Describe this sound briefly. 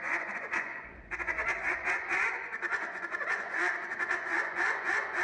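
Duck call blown by hand in fast runs of short quacks, imitating live ducks.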